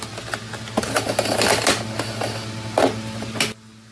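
A few light clicks and knocks of hard plastic as the vacuum cleaner is handled, over a faint steady low hum; the sound drops away suddenly about three and a half seconds in.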